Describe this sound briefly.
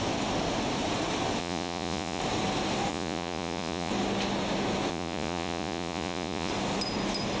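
Steady, loud din of cement-plant machinery: a dense clatter of metal on metal over a low hum.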